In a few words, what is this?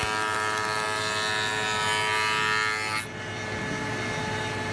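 woodworking machine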